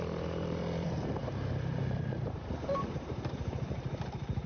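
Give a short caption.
Honda Rebel 250's single-cylinder engine running loud through an Over Racing SS megaphone muffler.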